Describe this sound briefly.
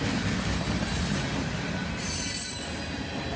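Freight train cars rolling past close by: a steady, loud rumble and rattle of steel wheels on the rails.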